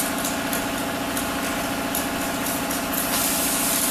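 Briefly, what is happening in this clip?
A steady mechanical hum with a fast, even pulse, like a motor running, with a few faint light clicks over it.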